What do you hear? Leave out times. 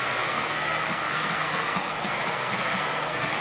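Tractor diesel engine running steadily.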